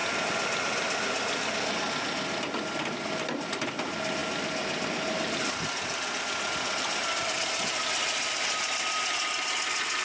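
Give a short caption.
A GAZ Gazelle's 2.9-litre eight-valve inline-four petrol engine idling steadily.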